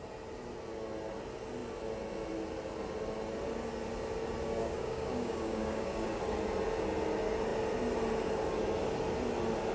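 Orbital sander with a dust-extraction vacuum running steadily as it sands body filler on a car's painted panel, a steady whine that grows slowly louder.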